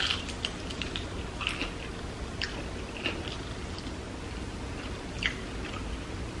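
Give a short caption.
A person biting and chewing crispy fried chicken, with faint scattered crunches and mouth clicks.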